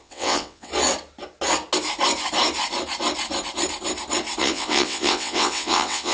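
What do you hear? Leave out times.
A thin metal tool scraping thick, flaking rust off an old steel knife blade and tang in quick repeated strokes.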